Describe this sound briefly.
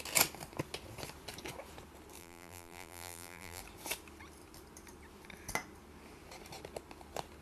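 A cardboard toy-train box being handled and opened and the plastic-bagged train cars pulled out.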